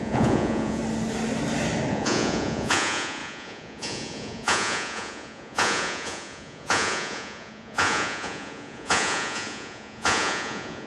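Sharp metallic bangs about once a second, each ringing out as it fades, starting about two and a half seconds in. Before them a steady machine hum runs.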